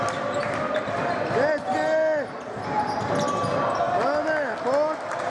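A basketball being bounced on a hardwood court in a large hall, with repeated sharp knocks over a noisy crowd background. Short rising-and-falling squeals come in twice, about one and a half and four and a half seconds in.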